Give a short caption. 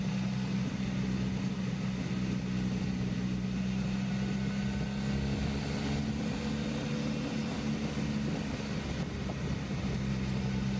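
Motorcycle engine running at a steady cruise of about 4,000 rpm, its pitch shifting a little a few times, over a steady rush of noise.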